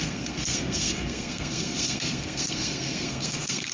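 Thread seal tape being pulled off its spool and wound around the threads of a metal pipe: soft scratchy rustling with light clicks, and one sharper click near the end.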